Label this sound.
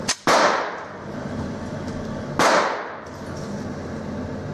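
pistol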